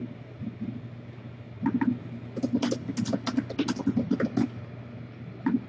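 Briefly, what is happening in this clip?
Computer keyboard being typed on.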